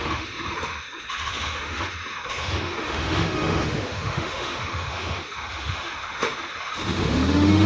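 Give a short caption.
Sonalika DI-50 RX tractor's diesel engine revving up and down as the tractor works through deep mud.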